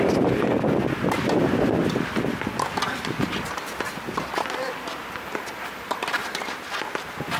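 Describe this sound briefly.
Tennis ball struck back and forth by rackets in a rally on a clay court.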